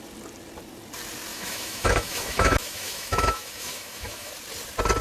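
A wooden spatula stirring chicken in masala in a granite-coated pot: about four short scrapes and knocks against the pot, each with a brief ring, over a faint sizzle that starts about a second in.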